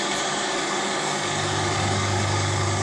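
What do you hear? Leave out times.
Milling machine spindle running with a twist drill cutting through the 1.5 mm wall of 25 mm steel box section, opening out an axle hole.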